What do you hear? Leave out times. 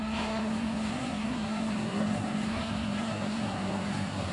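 Diesel engine of a demolition excavator running at a steady speed: a loud, constant low drone that dips slightly in pitch a few times.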